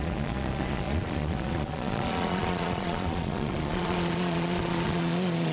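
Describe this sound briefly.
DJI Phantom 2 quadcopter's electric motors and propellers droning steadily, heard from the camera on board.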